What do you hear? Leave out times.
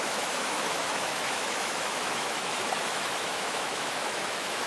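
Mountain stream's white water rushing over rocks.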